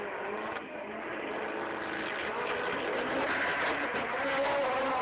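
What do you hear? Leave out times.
Two drag-racing cars launching and accelerating down the strip, their engines loud.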